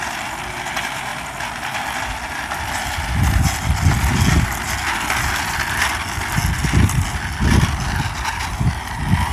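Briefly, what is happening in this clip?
Small wheels of caster boards and a hoverboard rolling on asphalt, a steady rough hiss.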